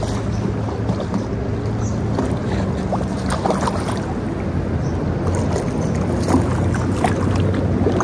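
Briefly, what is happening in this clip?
Shallow river water flowing.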